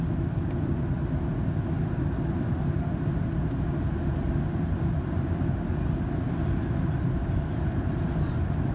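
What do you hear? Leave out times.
Jet airliner cabin noise during the landing rollout: a loud, steady low rumble of the engines and the wheels rolling on the runway.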